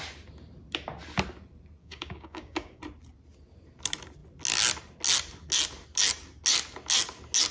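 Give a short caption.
Ratcheting wrench turning the banjo bolt on a motorcycle's front brake master cylinder.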